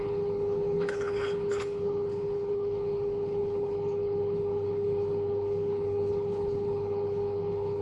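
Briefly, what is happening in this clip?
Steady hum of kitchen machinery with a strong, even tone.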